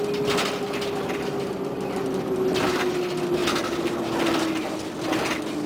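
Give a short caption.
Ride inside a Scania CN113ALB articulated city bus: a drivetrain whine falls slowly and steadily in pitch over the rumble of the moving bus. Frequent short rattles and knocks come from the body and fittings.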